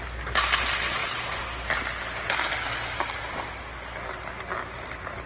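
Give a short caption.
Hockey skate blades scraping and carving on ice in repeated surges as the player strides, turns and stops, with a few sharp clicks over a steady low hum.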